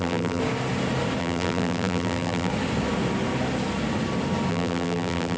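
Film, plastic bag and textile shredder line running under load, with waste going up its feed conveyor: a loud, steady machine noise with a steady hum.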